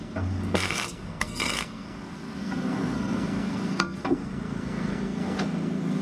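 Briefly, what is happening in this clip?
Workshop tool noise over a steady low machine hum: scattered knocks and clicks.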